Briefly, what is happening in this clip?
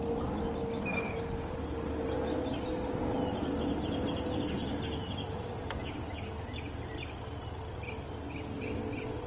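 Birds chirping and calling throughout, many short high notes in quick runs, over a steady hum. Two single sharp ticks stand out along the way.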